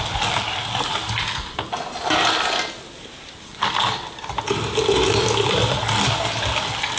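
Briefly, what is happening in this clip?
Kitchen preparation sounds: stirring, with utensils knocking against bowls and pans, in several short stretches that change abruptly.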